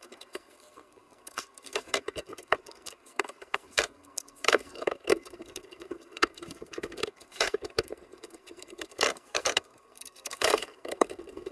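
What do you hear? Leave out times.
Small screwdriver working the screw terminals of a solar charge controller, with the stiff cables and plastic connectors knocking and rattling against it.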